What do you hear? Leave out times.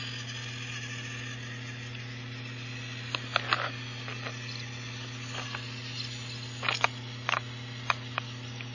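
Battery-powered TOMY toy train's small electric motor whirring steadily as it runs around plastic track.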